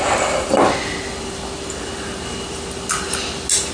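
Simple syrup poured briefly into a cocktail shaker, ending in a sharp clink just under a second in; two faint clicks follow near the end.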